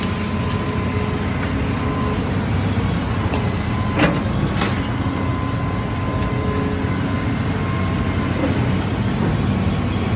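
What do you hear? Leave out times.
Hitachi excavator's diesel engine running steadily with a thin whine, while its arm tears into a house.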